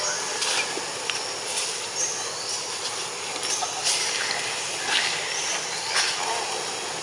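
Outdoor ambience of insects, a steady high hiss with a short high rising call repeating every second or so, broken by scattered sharp clicks.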